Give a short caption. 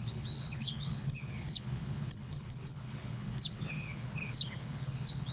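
Caged kolibri ninja sunbird singing: a long, fast series of sharp, high, downward-slurred notes broken by quick rattling trills, over a low steady hum.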